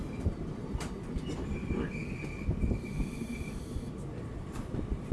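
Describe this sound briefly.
Indian Railways passenger coach rolling slowly into a station as the train brakes.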